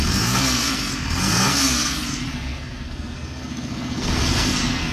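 Yamaha FZ-S V3's single-cylinder engine running through its exhaust, revved in short blips about half a second in, again about one and a half seconds in, and once more near the end.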